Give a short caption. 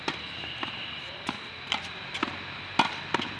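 Tennis ball being volleyed against a practice wall.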